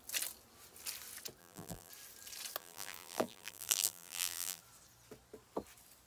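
Footsteps and rustling on dry leaves and soil, with a few sharp wooden knocks and thuds as a peeled log is carried and laid down on a log wall. The loudest knocks come a little past halfway.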